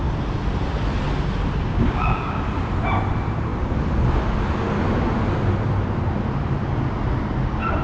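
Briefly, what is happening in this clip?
City street traffic noise.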